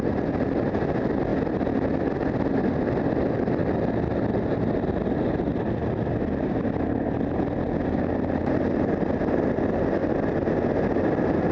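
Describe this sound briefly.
Yamaha TW 125's air-cooled single-cylinder four-stroke engine running steadily through an Akrapovic exhaust while riding along, mixed with wind rushing over the microphone.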